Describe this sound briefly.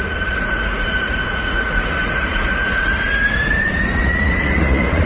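Twin-engine widebody jet airliner's turbofan engines spooling up to takeoff thrust.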